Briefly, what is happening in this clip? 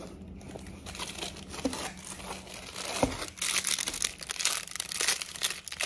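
Hands rummaging in a cotton canvas tote bag: the fabric rustling and items shifting inside.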